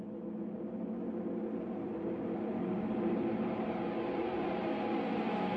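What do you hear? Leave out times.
A sustained droning wall of noise with several steady pitched tones underneath.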